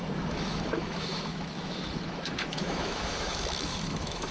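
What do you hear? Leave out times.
Boat motor running steadily at trolling speed, with wind and chop on open water.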